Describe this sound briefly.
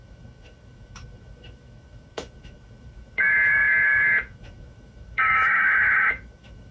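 Emergency Alert System alert tones.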